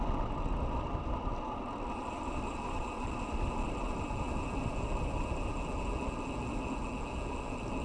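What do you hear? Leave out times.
Steady rush of wind on the microphone of a camera mounted on a road bike riding at about 40 km/h, mixed with tyre noise on asphalt.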